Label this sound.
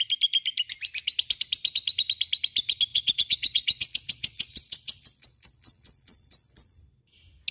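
lovebird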